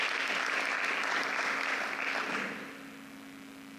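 Audience applauding, the clapping dying away about three seconds in and leaving a steady low electrical hum.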